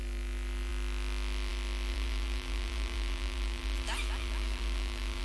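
Loud, steady electrical mains hum from a public-address sound system: a deep low buzz with a stack of steady higher tones above it, unchanging throughout. A brief bit of voice comes about three and a half seconds in.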